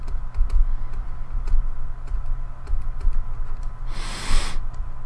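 Light scattered clicks and taps of a stylus writing on a tablet, over a low steady electrical hum. A short hiss about three and a half seconds in is the loudest sound.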